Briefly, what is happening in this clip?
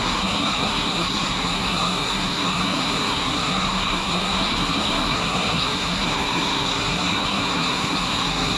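Steady drone of farm machinery: a John Deere S680 combine harvesting corn while its unloading auger pours grain into a grain cart, heard with the tractor towing the cart. It is an even hum with several held tones over a hiss, with no change in pace.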